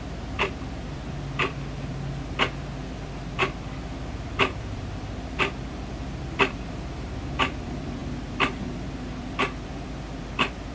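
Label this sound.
clock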